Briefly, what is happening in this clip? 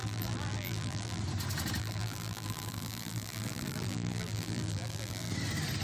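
Several motorcycle engines running steadily at low speed as the bikes ride slowly past, with people's voices over them.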